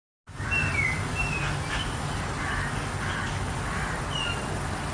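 Outdoor ambience that starts suddenly about half a second in: a steady low rumble with a handful of short, high bird chirps scattered through it.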